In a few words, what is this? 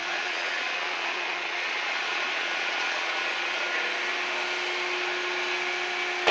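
factory machinery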